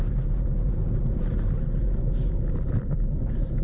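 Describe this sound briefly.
Wind buffeting the microphone of a bicycle-mounted camera on a fast downhill ride: a loud, steady low rumble.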